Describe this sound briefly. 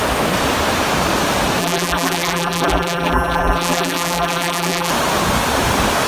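Steady wash of ocean surf on the beach, a continuous even rush, with light wind rumbling on the microphone.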